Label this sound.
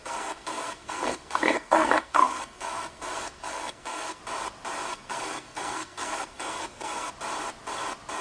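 hiss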